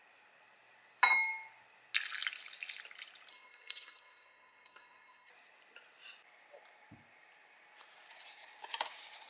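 A sharp clink with a short ringing tone about one and a half seconds in, then soup splashing and dripping as tantanmen with shirataki noodles is poured from a pot into a bowl, with small clinks after it. Near the end, a cardboard tea box rustles as it is opened.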